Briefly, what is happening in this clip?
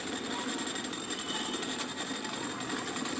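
Electric cotton candy machine running, its spinning head making a steady mechanical drone with a thin high whine while floss is spun.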